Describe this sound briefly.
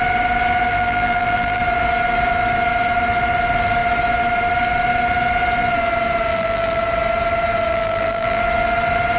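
A 6S Rekon 5 FPV quadcopter's brushless motors and propellers whining steadily in cruise, heard from the onboard camera over a rush of air noise.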